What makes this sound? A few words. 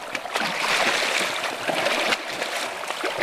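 river water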